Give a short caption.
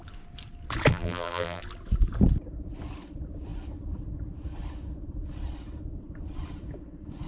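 Baitcasting reel being cranked to retrieve a crankbait, with a soft rhythmic whir on each turn of the handle, over a steady low hum.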